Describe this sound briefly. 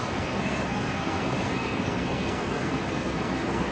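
Loud, steady din of a tanker's engine room with its machinery running, with a faint steady high whine on top.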